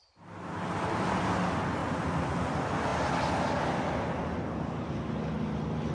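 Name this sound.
street ambience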